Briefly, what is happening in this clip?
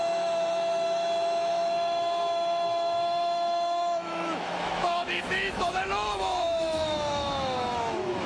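Spanish-language football commentator's drawn-out goal cry.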